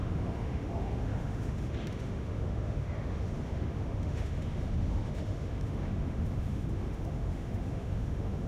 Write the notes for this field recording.
Spielende Kinder, Handwerker, Linienflugzeug, Passanten, Kinderwagen über Pflastersteine, Glockenschlag 17:00 Uhr von Kirche St Peter und Fraumünster, kl. Flugzeug, Rollkoffer über Pflastersteine.